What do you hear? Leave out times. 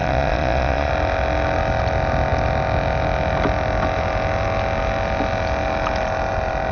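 Small battery-powered bait-bucket aerator pump humming steadily at one even pitch, getting louder as it comes close.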